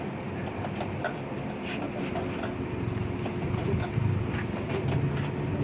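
Masking tape being pulled off the roll and pressed along the edge of a chest freezer: short crackles and clicks of the tape, over a steady low hum.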